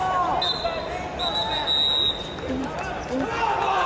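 Wrestling arena ambience: many overlapping voices and shouts from spectators and coaches. A high, thin tone sounds twice in the first half.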